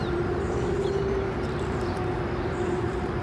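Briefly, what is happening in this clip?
Outdoor ambience.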